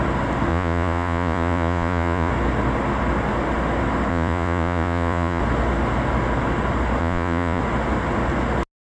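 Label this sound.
machinery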